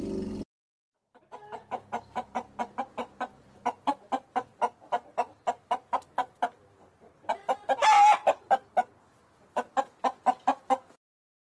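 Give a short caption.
An animal calling.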